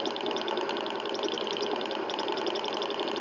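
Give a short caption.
Small spirit-lamp-heated model Stirling engine running steadily, its mechanism ticking in a rapid, even rhythm.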